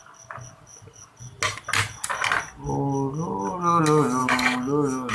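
Hard clear plastic parts clicking and clattering a few times as they are handled, then from about three seconds in a man humming a drawn-out, wavering tune. Faint cricket chirps tick steadily in the background, about three a second.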